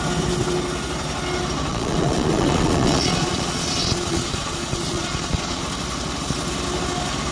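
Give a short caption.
Home-built bandsaw mill running and ripping a long acacia log lengthwise.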